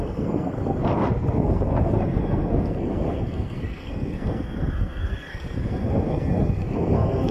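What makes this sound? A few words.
wind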